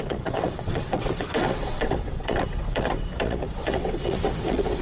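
Hand ratchet with a 10 mm socket clicking as it runs in a headlight mounting screw, a string of light, irregular clicks a few per second.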